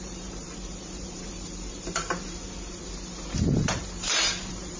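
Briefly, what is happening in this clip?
Pot of water boiling steadily with bagels in it, over a steady low hum, while a metal slotted spoon clinks against the pot.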